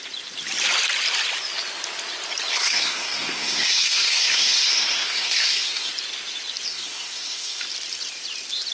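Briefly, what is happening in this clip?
Small waves washing onto a pebble beach in a steady hiss.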